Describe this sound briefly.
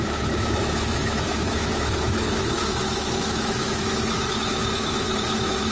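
Suzuki 70 hp fuel-injected four-stroke outboard running steadily, its cowling off and the powerhead exposed.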